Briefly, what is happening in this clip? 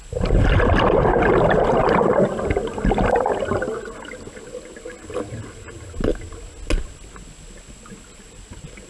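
Scuba diver breathing through a regulator underwater.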